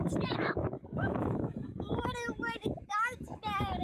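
A young child's high-pitched voice squealing and calling out in short bursts in the second half, over wind rushing on the microphone.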